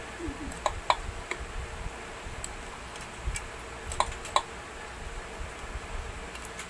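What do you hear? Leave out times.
Scattered sharp clicks and taps of a screwdriver and small metal parts being handled at an overlock sewing machine, over a faint steady hum.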